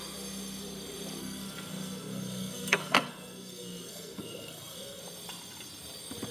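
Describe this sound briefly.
Handling noise.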